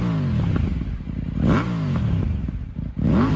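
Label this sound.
motorcycle exhaust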